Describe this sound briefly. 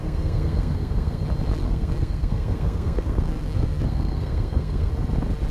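Quadcopter drone's electric motors and propellers running, a steady buzzing drone with a slight shift in pitch now and then as it manoeuvres.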